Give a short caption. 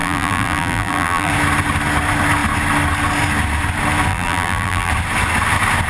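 Motorcycle engine running steadily at road speed, with wind rushing over a bike-mounted camera.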